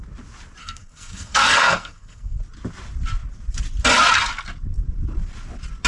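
A shovel scraping into and scooping dry earth, two scraping strokes about two and a half seconds apart, with small knocks of soil and stones between.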